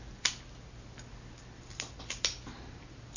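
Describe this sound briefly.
Snow crab legs being snapped and cracked apart by hand, the hard shell giving several sharp cracks.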